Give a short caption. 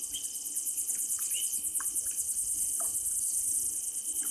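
Night chorus of crickets trilling steadily at a high pitch, with short, falling chirps scattered throughout.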